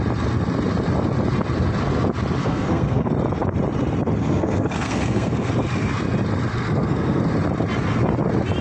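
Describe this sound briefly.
Steady wind buffeting the microphone over the running engine and road noise of a motorcycle at riding speed.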